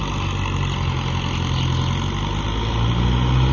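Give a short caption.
Tractor diesel engine working under load, pulling a rotavator through a flooded paddy field, its note rising and falling with engine speed.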